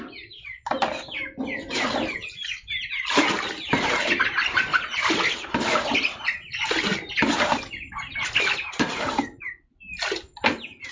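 Water sloshing and splashing in a large metal cooking pot as it is scrubbed out and rinsed by hand, in irregular bursts with short pauses.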